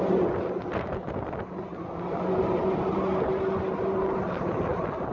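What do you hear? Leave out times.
Engine-driven pump of a high-pressure sewer jetter running steadily at one pitch, under the rush of water from the jet hose and muddy water pouring through a concrete culvert.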